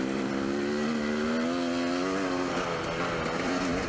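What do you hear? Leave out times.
Dirt bike engine running under way on a trail ride.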